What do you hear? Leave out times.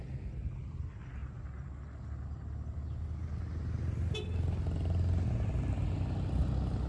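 Road traffic on a highway: vehicles passing one after another over a steady low rumble.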